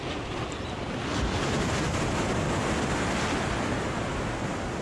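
A wave surging in and washing over the jetty rocks, swelling about a second in and then easing off, with wind buffeting the microphone.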